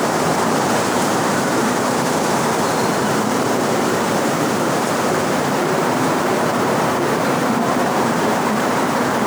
London, near Oval Underground Station UK - Mowli Street Sounds
Recording made at 22:00 using a shotgun microphone, cloudy, a lot of planes flying over head in various directions (Too and from Heathrow airport?)
It has been raining all day, but now its calmer but there are still grey clouds above.
14 June 2016, 22:00